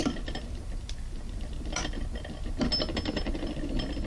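Light metallic clicks and taps of a brass lighter case being set between the steel jaws of a bench vise: three sharper clicks with smaller ticks between them, over a low steady hum.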